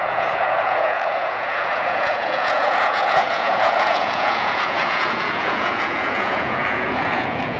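Avro Vulcan XH558 flying past, its four Rolls-Royce Olympus turbojets making loud, steady jet noise, with brief crackles about two and a half seconds in.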